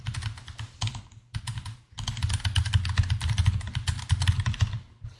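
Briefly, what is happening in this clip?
Typing on a computer keyboard.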